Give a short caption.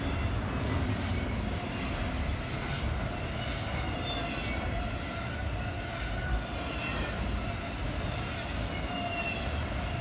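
Double-stack intermodal container well cars rolling past at speed: a loud, steady rumble of wheels on rail, with a regular clicking of wheels over rail joints and thin, high-pitched wheel squeals coming and going.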